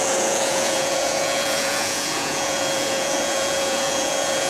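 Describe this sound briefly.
Neabot P1 Pro pet-grooming vacuum running steadily, its motor giving a steady whine under a rush of suction through the hose and brush head.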